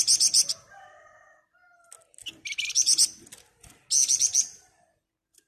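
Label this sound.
songbird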